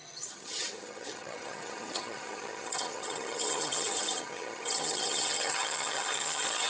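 A turning tool cutting a walnut blank spinning on a wood lathe, a steady scraping hiss that builds about half a second in and breaks off briefly around the middle as the tool is lifted. This is shaping cut on the shaker body, near the final profile.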